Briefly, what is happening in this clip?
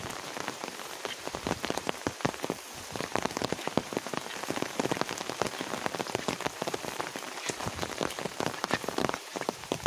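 Steady rain falling, with many close, sharp drop hits on a fabric umbrella overhead.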